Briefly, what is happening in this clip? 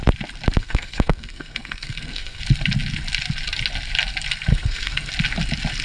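Water sloshing and gurgling around a dive camera in the sea, with a dense crackle of small clicks.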